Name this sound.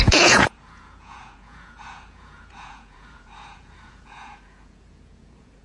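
dog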